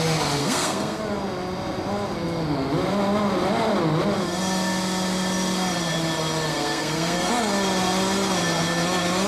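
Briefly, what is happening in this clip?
Powered tube expander running in the boiler tubes of a locomotive boiler's front tube plate, rolling the tubes tight into the plate to seal them.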